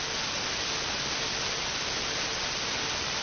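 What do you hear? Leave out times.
Loud, steady hiss of static, strongest in the treble, with a faint steady tone underneath.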